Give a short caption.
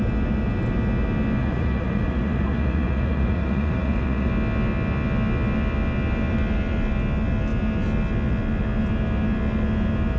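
Airliner's turbofan engines heard from the cabin over the wing while taxiing: a steady low rumble with a cluster of steady whining tones.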